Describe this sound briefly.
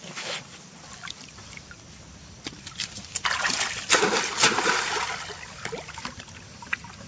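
Water splashing and sloshing as macaques swim and thrash in a pool. It comes in uneven surges.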